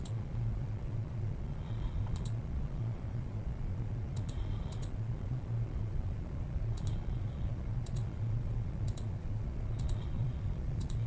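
Computer mouse button clicking, about nine single sharp clicks at uneven intervals of roughly a second, over a steady low electrical hum.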